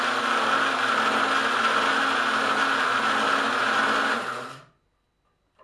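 Electric drill spinning an engine cylinder hone inside a cast-iron pitcher pump's bore, running steadily as the stones smooth the coarse-machined bore so the piston will seal better. The drill winds down and stops about five seconds in.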